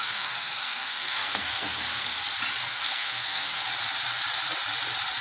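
Chopped vegetables sizzling in hot oil in an aluminium kadhai: a steady hiss, with a few faint ticks.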